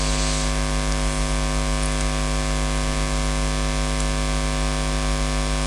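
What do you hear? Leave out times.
Steady electrical mains hum, a low buzz, with a couple of faint clicks.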